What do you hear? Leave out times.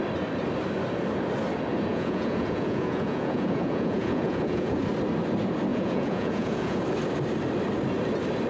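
Freight train tank cars rolling past close by: the steady, loud rumble and clatter of steel wheels on the rails.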